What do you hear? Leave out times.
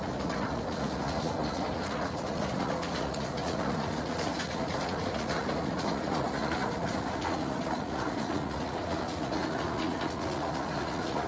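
Chicken-feet processing machinery running: stainless-steel rotating drum blanchers and a conveyor belt, with a steady clattering rattle.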